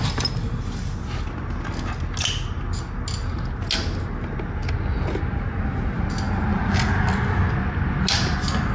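Sparse small metal clicks and clinks of a bolt and an Allen key being handled as a frame-slider bolt is threaded in by hand, three sharp ones standing out, over a low steady hum.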